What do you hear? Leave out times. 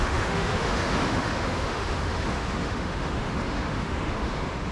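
Small sea waves washing onto the beach, with wind buffeting the microphone.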